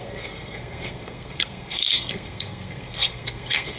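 A bite into a raw celery stick spread with peanut butter: one loud crisp crunch about halfway through, followed by a few smaller crunches of chewing.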